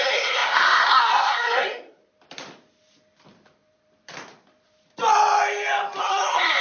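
A group of children and adults chanting a Māori haka in unison, with loud shouted lines. About two seconds in the chant breaks off for a pause of about three seconds, with two short sharp sounds in it, then the group comes back in together loudly.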